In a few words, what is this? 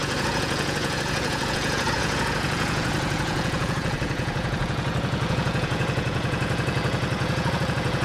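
motorcycle engine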